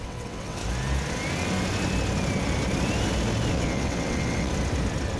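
A motor vehicle's engine passing by, swelling up about half a second in and fading away near the end, its pitch rising and falling as it goes.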